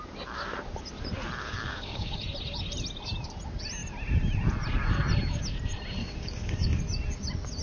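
Wild birds calling in dry bush: many short chirps and whistles from several birds, with a few harsh buzzy calls, one within the first second and one about four and a half seconds in. A low rumble swells under them around the middle.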